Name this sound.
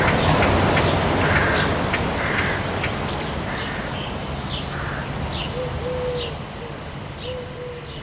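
birds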